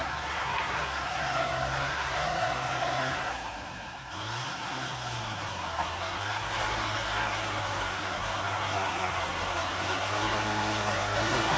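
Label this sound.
tractor engine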